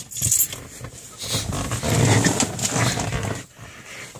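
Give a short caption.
Car keys jangling, with scattered clicks and light knocks of handling inside a car.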